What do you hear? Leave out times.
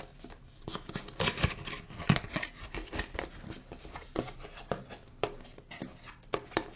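White cardboard packaging of a Peak Design car mount being opened and handled.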